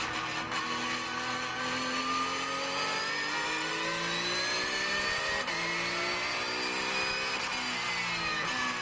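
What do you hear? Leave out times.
Porsche 991 GT3 Cup race car's flat-six engine heard from inside the cockpit.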